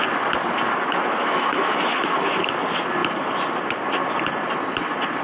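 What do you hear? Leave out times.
A football being juggled.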